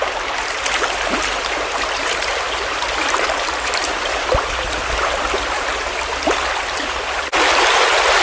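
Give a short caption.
Small stream flowing over a fallen branch and snags, a steady rushing and gurgling of water.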